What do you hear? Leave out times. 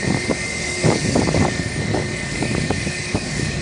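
Airbus A320-232 jet engines (IAE V2500) running at taxi power as the airliner taxis past: a steady whine with two high tones, over an uneven low rumble.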